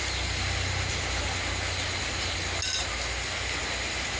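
A steady low hum under a faint hiss, with one sharp clink of a metal spoon against a plate a little under three seconds in.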